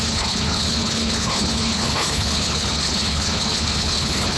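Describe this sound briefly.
Steady railway running noise: an even rumble and hum that holds level throughout, with a few faint clicks scattered through it.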